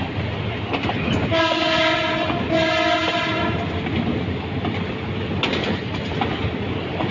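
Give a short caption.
Diesel locomotive running along the track, heard from the cab: a steady rumble with wheel clicks over the rail joints.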